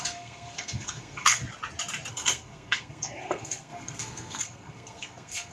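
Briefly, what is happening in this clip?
Irregular faint clicks and crackles of fried mantis shrimp shells being cracked and peeled by hand and crunched while eating.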